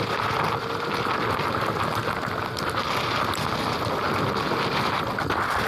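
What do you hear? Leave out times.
Onewheel GT riding over dirt and gravel, heard through a microphone mounted inside the board's rail.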